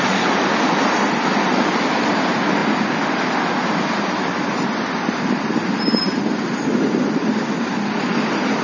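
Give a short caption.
Steady street traffic noise from cars on a city road.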